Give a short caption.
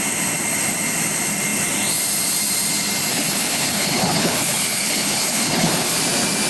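Jet truck's turbine engine running with a loud, steady high whine.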